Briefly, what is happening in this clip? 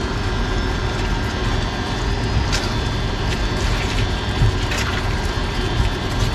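Spaghetti and shrimp tossed in a stainless steel skillet with silicone-tipped tongs: scattered clicks of the utensils against the pan over a steady hiss and hum.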